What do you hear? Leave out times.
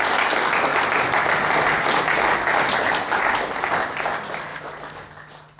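Audience applauding.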